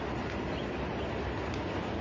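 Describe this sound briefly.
Wind blowing across a phone microphone: a steady rushing noise, heavy in the low end.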